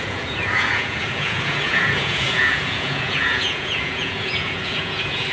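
Birds chirping several times, about a second apart, over the steady low hum of a petrol dispenser pumping fuel.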